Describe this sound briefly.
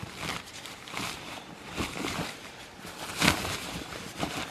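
Plastic bags and backpack fabric rustling and crinkling as bags are stuffed into a backpack by hand.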